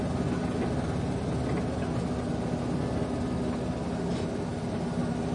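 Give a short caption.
Small tourist train running along the track, with a low engine rumble and wheels clicking over the rails.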